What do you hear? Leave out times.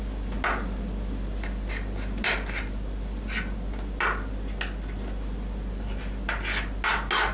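Metal teaspoon clicking and tapping against a wooden cutting board and the sugar apple's rind while scooping out its pulp and seeds. The taps are scattered.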